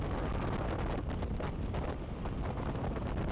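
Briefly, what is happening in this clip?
Heavy wind buffeting the microphone at downhill skateboarding speed, with a constant low rumble.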